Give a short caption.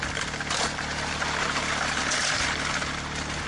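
Small gasoline water pump running steadily to feed a highbanker, with water rushing through the sluice and screen. Now and then a sharp clatter of shovelled gravel and rocks cuts in.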